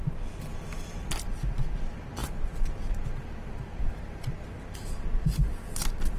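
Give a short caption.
Trading cards and clear rigid plastic toploaders being handled: irregular clicks, light plastic scrapes and rustles, with dull low thumps of hands against the desk.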